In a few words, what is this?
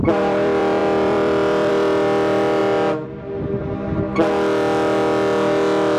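ship horn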